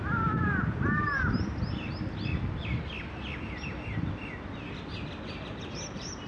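Jungle crow (large-billed crow) giving two caws in quick succession in the first couple of seconds. After them a small bird's rapid series of high, falling chirps runs on.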